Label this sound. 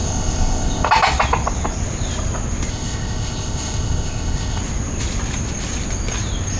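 junglefowl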